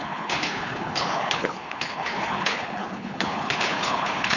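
Air hockey game: the plastic puck and mallets clacking against each other and the table's rails in sharp, irregular knocks, over a steady background din.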